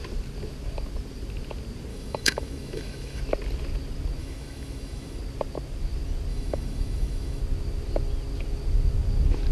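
Low wind rumble on the microphone with scattered light clicks and taps from handling a fishing rod and reel in a canoe, one sharper click about two seconds in, and a faint steady high note.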